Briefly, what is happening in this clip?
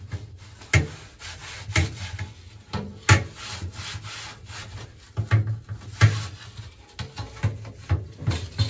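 A cloth rubbing and wiping over hard plastic car heater air-duct parts, the parts shifting and knocking against the hard surface several times with sharp clacks.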